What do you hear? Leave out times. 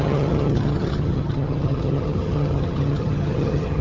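Motorcycle engine running steadily while riding, with a dense low rumble of wind on the microphone. The engine note eases off briefly a few times, as when the throttle is closed or gears are changed.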